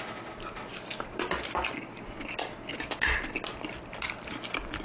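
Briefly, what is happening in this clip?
Chopsticks and tableware clinking in scattered light clicks and taps.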